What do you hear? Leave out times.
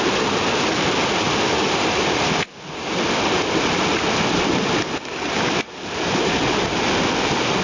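Tall waterfall roaring steadily, a loud even rush of falling water.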